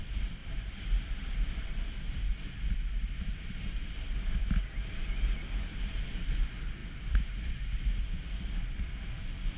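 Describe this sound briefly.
Wind buffeting a GoPro's microphone with a low rumble, over the steady hiss and scrape of skis running on packed snow during a fast descent.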